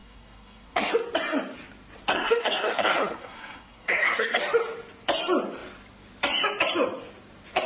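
A man coughing hard in a series of about seven coughing fits, starting about a second in and coming roughly once a second, each fit made of two or three coughs.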